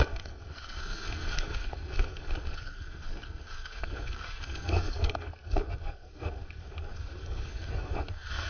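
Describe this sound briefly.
Skis sliding and carving over snow: a rough scraping hiss that swells and fades over and over, under a steady low rumble of wind buffeting the GoPro's microphone.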